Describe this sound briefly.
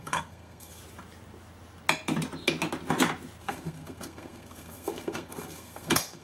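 Kuchef Thermo Cook's stainless-steel jug and plastic lid being set onto the machine's base: a series of clunks and clicks in three short clusters.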